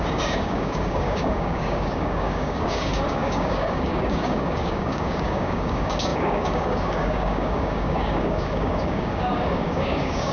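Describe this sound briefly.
Passenger train running, heard from inside the carriage: a steady rumble and rattle of the moving train.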